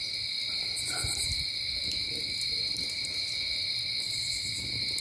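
A faint, steady chorus of night insects, an unbroken high-pitched trill, with a few faint ticks over it.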